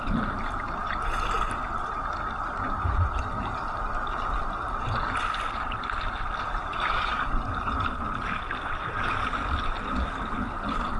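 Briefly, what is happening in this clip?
Seawater sloshing and gurgling against a kayak hull as it moves through the water.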